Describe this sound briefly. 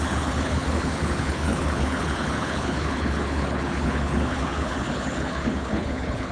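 Diesel passenger railcar train passing close by: a steady low engine drone with the rumble of wheels on the rails.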